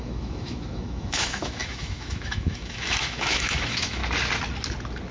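A single sharp shot from a PCP air rifle about a second in. A run of faint crackling and rustling in the tree's leaves follows, from about two and a half to four and a half seconds in.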